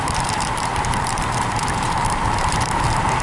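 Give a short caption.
Airflow of paraglider flight rushing over the harness-mounted camera's microphone.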